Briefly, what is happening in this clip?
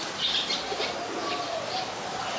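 Male rock pigeon cooing in repeated low, arching phrases, with short, sharp chirps of small birds in the background.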